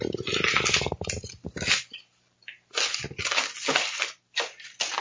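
Paper banknotes crinkling and rustling in irregular bursts as a capuchin monkey crumples and rolls them in its hands, with a short pause about two seconds in.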